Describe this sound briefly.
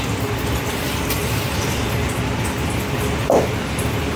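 A cat rolling and writhing on a hardwood floor under the effect of catnip: a few soft clicks and knocks of its body and claws against the boards.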